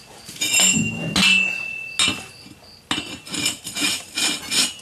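Two metallic clanks of 2-inch black steel pipe about a second in, the second leaving a short ring. Then the pipe threads grate in rhythmic strokes, about three a second, as a length of pipe is screwed into a threaded tee by hand.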